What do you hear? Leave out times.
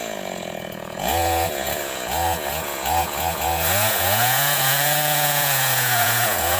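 Two-stroke chainsaw cutting into a large tree trunk.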